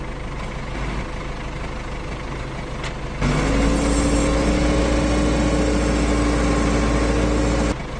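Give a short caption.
Tractor engine running steadily, like an idle.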